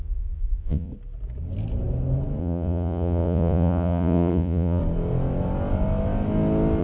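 Acura RDX engine accelerating hard from a standstill, heard inside the cabin: the pitch climbs steadily, falls for an upshift about four and a half seconds in, climbs again and falls for a second upshift near the end.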